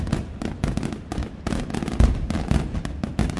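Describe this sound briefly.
Aerial fireworks display.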